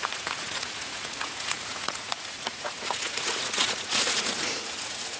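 Steady rain falling, with many sharp ticks of single drops striking close by, and a brief louder rush of noise about three and a half seconds in.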